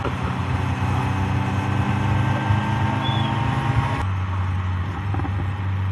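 Motorcycle engine running at a steady note under wind hiss. A little past halfway the hiss drops away and the engine settles onto a lower, steadier note.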